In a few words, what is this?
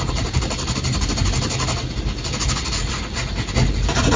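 pencil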